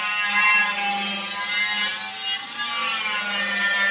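Corded angle grinder with a thin cutoff wheel cutting through the sheet-steel side of a pickup bed. Its motor whine sags in pitch and recovers as the wheel bites and frees up, once near the start and again about three seconds in.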